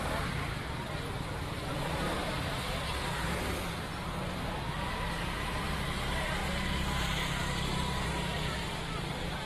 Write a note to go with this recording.
Traditional market, Traffic sound